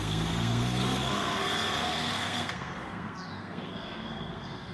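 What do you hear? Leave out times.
A car driving past on the street.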